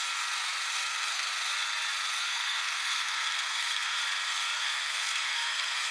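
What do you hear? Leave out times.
Battery-powered toy truck's small electric motor and plastic gear train whirring and grinding steadily as all sixteen geared wheels turn, running on a cracked main gear that has been glued back together.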